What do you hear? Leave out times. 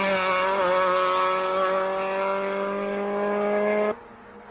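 Rally car engines under power on a stage road, one car after another.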